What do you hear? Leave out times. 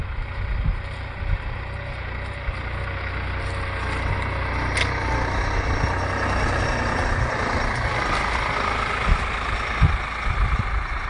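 New Holland TT55 tractor's diesel engine running steadily under load while pulling a plough through the soil.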